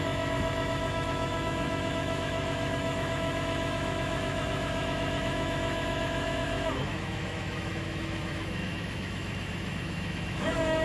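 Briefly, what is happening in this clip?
Rollback tow truck's hydraulic winch system whining steadily under load as a car is pulled up the tilted bed, over the truck's idling engine.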